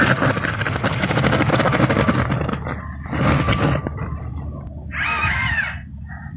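Homemade remote-controlled snow plow with electric drive motors and chained wheels working on snow: a dense crunching, clattering noise for about three seconds, then a shorter burst, and a brief pitched whine or squeal near the end.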